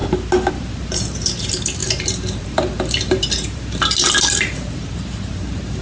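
Water poured from a plastic bottle into an aluminium beer can, trickling and splashing unevenly with small clicks, with a louder burst a little after four seconds in.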